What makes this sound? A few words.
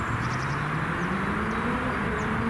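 train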